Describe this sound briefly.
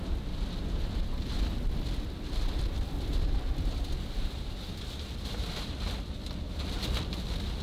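Heavy rain pelting a car's roof and windshield, heard from inside the car as a dense patter of ticks over a steady deep rumble.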